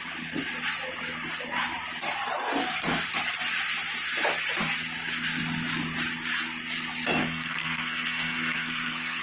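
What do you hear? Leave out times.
Curry simmering and sizzling in a steel kadai over a gas burner, with a steady hiss.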